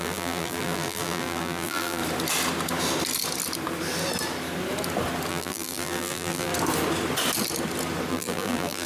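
Irregular metal clicks, clinks and scrapes as copper wires are hooked onto an electrical outlet's terminal screws and a screwdriver tightens them down. A faint steady hum runs underneath.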